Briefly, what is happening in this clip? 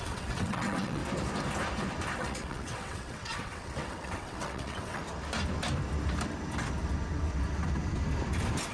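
Commercial crab workboat's engine running steadily, with irregular metallic clanks and rattles as wire crab pots are shaken out and knocked against the boat's rail and culling box.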